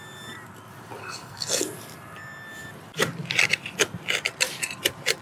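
Hand digger chopping and scraping into grassy soil to dig out a detector target. A quiet start is followed, from about two and a half seconds in, by a quick run of sharp clicks and knocks.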